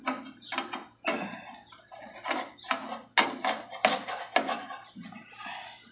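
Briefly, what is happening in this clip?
Spatula knocking and scraping against a non-stick frying pan as a pancake is loosened and flipped: a string of irregular sharp clicks and knocks with softer scraping between them.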